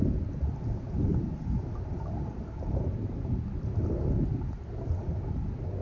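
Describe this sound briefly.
Uneven, muffled low rumble of buffeting on a GoPro action camera's microphone, with no clear tones.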